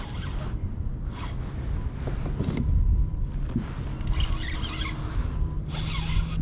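Fishing reel cranked in repeated short bursts of rasping whir as a hooked fish is played, over a continuous low rumble.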